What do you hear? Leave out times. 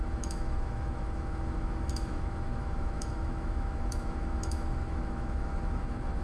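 Computer mouse clicking now and then, about seven single clicks at irregular intervals, over a faint steady hum.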